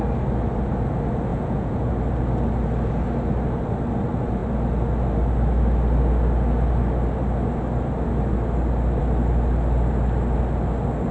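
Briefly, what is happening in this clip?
Cabin noise of an N700-series Shinkansen running slowly alongside a station platform.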